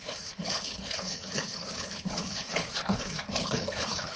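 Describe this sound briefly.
Liquid poured from a plastic measuring jug into a large plastic basin of diluted homemade liquid soap while a spoon stirs it: pouring and sloshing of the liquid, with occasional light clicks.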